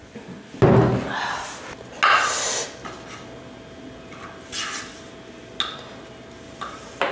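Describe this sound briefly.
Chopsticks clinking and scraping against a stainless steel bowl while mixing and lifting spicy cold noodles, as a string of short sharp clicks.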